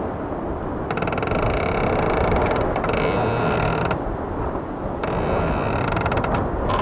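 Wood creaking in three drawn-out, finely ticking spells over a steady low background noise.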